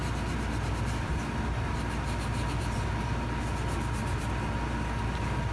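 Soft, quick rubbing strokes of a wipe-covered fingertip across an EVA foam piece, working shading powder in around its edges, over a low steady hum.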